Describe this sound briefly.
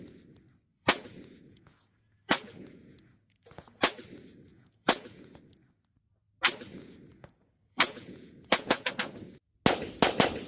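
Sig MCX Spear LT 5.56 rifle firing.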